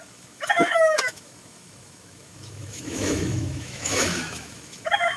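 A rooster crowing twice: short falling calls about half a second in and again near the end. A vehicle rumbles past in between.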